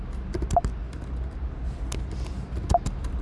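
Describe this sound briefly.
Computer keyboard keystrokes.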